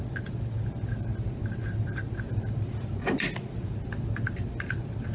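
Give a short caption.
Small clicks and ticks from the handle and thermostatic cartridge of a Leonard bi-metal mixing valve's cover assembly being worked by hand.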